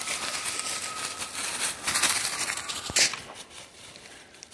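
Dry leaves and pine needles crunching and rustling underfoot as someone walks. It is louder for about the first three seconds, then drops to a faint crackle.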